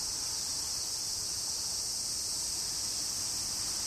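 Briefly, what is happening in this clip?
A steady, unbroken high-pitched chorus of summer insects over a faint low rumble.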